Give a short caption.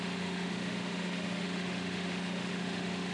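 Concrete floor grinder-polisher running with a high whine.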